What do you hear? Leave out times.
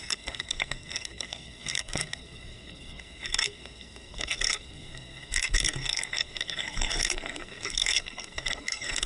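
Sharp irregular clicks and knocks, some single and some in quick rattling clusters, picked up through the housing of an underwater camera rig drifting over the sea floor.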